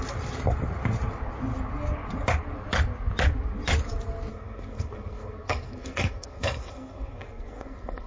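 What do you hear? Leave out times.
Irregular sharp knocks and taps of hand tools at work on the roof, some louder strikes among lighter taps.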